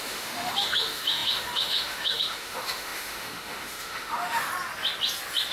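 Short, high chirps in quick pairs, about two pairs a second: one run starts about half a second in, and a second run comes near the end. They are the calls of a small animal.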